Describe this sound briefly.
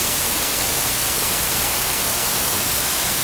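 Steady, even static hiss like white noise, with no changes or events and a faint low hum underneath.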